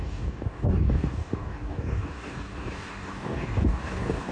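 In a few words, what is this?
microlight aircraft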